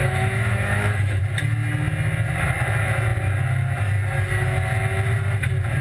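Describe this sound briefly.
Rally car engine heard from inside the cabin, running hard at high revs through a special stage.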